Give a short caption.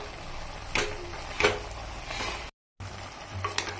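A steel spoon stirring chicken pieces in an earthenware clay pot, scraping and knocking against the pot several times, over a faint sizzle of the meat cooking in coconut oil.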